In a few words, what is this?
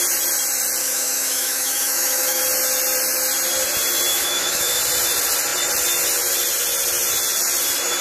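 chop saw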